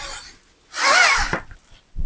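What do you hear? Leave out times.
Sliding pizza peel's cloth belt rubbing and scraping as a pizza is slid off it onto an oven rack and the peel is drawn back out.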